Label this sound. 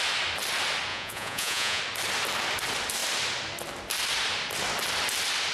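whip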